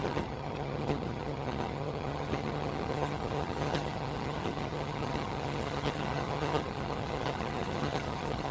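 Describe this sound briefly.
Steady running noise of a diesel local train heard inside the carriage: a rumble of wheels on the rails and the engine, a faint steady whine, and light scattered clicks from the track.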